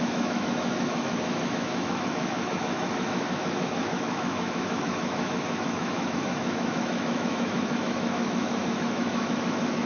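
A steady mechanical hum with an even hiss behind it, holding at one level and pitch throughout.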